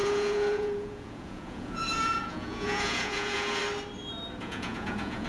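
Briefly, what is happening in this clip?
Powered steel ferry gangway slowly lowering, with a steady mechanical rumble and several bursts of high squealing and screeching as the ramp moves.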